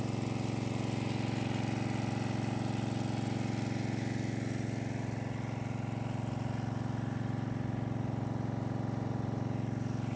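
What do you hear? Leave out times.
Small engine-driven irrigation water pump running steadily.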